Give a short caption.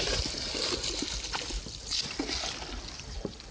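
Fly line and rod being handled in a kayak.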